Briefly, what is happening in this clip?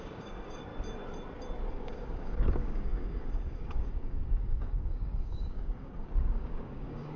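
Ride-on miniature train rolling along its track, heard from on board.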